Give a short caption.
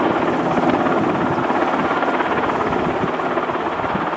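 Sikorsky S-92 helicopter hovering low: a steady rush of rotor and turbine noise with a faint engine whine.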